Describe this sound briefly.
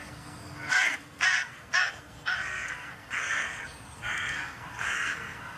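A flock of carrion crows cawing over and over as they lift off and circle.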